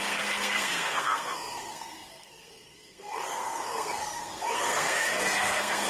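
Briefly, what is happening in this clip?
Handheld electric blower running with a steady whine and rushing air, blowing water out of a freshly washed car engine bay.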